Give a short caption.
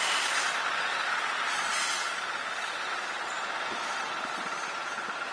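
Queensland sugar cane train running past.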